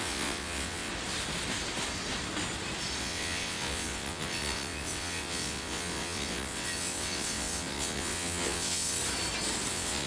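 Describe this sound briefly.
Freight cars rolling past on jointed rail: a steady, loud rumble of wheels on rail with the clickety-clack of wheels crossing the rail joints, and now and then a faint wheel squeal.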